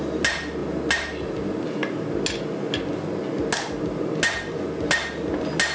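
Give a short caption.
Hand hammer striking a hot rebar blade on a Cavalry anvil.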